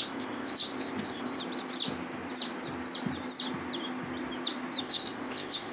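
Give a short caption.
Newly hatched chicks peeping.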